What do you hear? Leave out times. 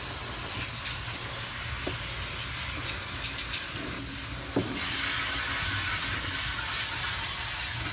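Garden hose spray nozzle on a gentle setting, spraying water over an engine bay and rinsing off degreaser. A steady hiss of spray with water splashing on plastic, and a few faint clicks.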